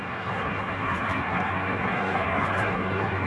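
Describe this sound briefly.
Boeing 747-400F freighter's four jet engines running at low power as it rolls slowly after landing, a steady jet noise growing slightly louder.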